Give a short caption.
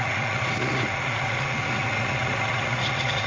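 ShopTask lathe-mill combo's spindle running at steady speed.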